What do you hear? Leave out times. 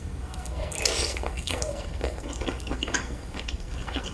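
Close-up eating sounds: metal chopsticks clicking against a bowl and a stainless pan, with wet chewing of saucy braised beef short ribs and glass noodles.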